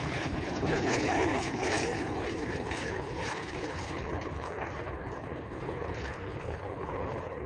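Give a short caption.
Twin PD-8 turbofan engines of a Sukhoi Superjet 100 (SJ-100) running at takeoff thrust as the jet lifts off and climbs away overhead.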